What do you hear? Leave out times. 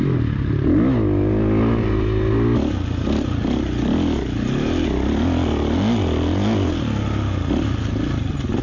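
Four-stroke Husqvarna dirt bike engine heard from the rider's position, its pitch rising and falling again and again as the throttle is worked and gears change on rough trail, with some clatter from the bike.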